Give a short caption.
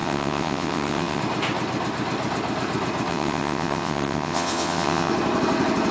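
A sawmill's engine running steadily.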